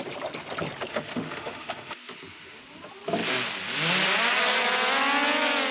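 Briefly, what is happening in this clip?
Knocks and clatter of gear being handled on a wooden boat's deck.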